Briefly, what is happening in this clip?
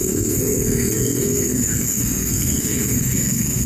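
A steady high-pitched drone of insects over a low rumble, with a few sharp clicks scattered through it, about five in all.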